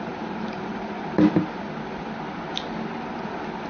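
A ceramic bowl set down with a sharp knock and a quick smaller second knock about one and a half seconds in, ringing briefly.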